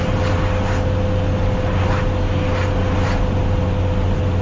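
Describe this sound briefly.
Cab noise of a GAZelle light truck cruising on a wet highway.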